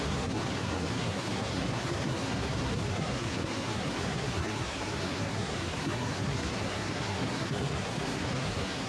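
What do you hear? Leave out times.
Steady hiss of background noise picked up by a low-quality camera microphone.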